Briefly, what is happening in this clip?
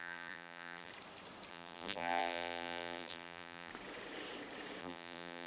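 Utility knife blade slitting along a length of flattened nylon strimmer line held against a vise.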